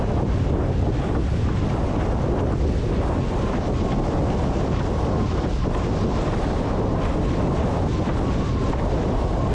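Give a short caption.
Steady wind buffeting the microphone over water rushing and splashing past a Windsurfer LT board sailing at speed in a gusty breeze.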